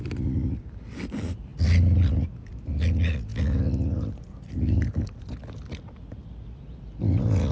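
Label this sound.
caracal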